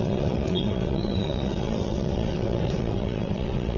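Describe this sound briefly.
Handheld gas blowtorch flame running steadily, a rushing noise that starts a moment in as the flame is held on shredded cheese to melt it.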